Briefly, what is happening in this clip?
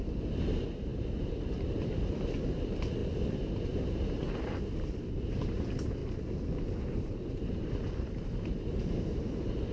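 Wind rushing over a helmet-mounted camera's microphone during a fast downhill mountain-bike descent, a loud steady low roar, with a few short knocks from the bike over the rough trail.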